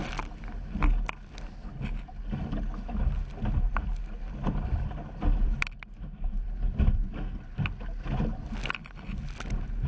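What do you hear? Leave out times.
Small sailing dinghy driving through choppy water: a steady rumble of wind and rushing water, broken by frequent irregular slaps of waves against the hull.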